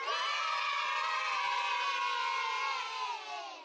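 A group of children cheering together in one long held shout that starts abruptly, then sags in pitch and fades away over the last second.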